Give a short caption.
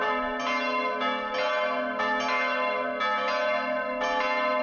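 Church bells swinging and ringing in a wooden bell frame, heard close up inside the tower. The clapper strokes come in a steady, regular stream, and their ringing overlaps so that the sound never dies away.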